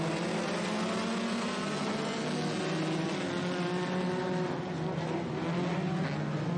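A pack of four-cylinder Super 4 dirt-track race cars running together at racing speed, several engines overlapping with their pitches sliding up and down as they go through the turns.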